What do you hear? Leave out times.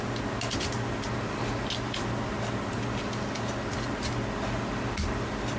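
Small clicks and a brief scrape from handling a smartphone and its metal SIM card trays.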